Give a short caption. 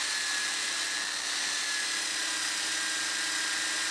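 An angle grinder with a sanding disc runs against an aluminium drill housing, its whine wavering up and down as the load changes.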